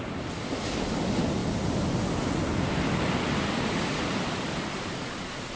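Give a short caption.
Ocean surf.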